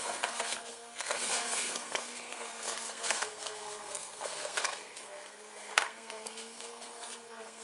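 Plastic tarpaulin rustling and crinkling in short bursts as it is pulled and worked over a pole frame. A faint, steady buzzing hum goes on underneath.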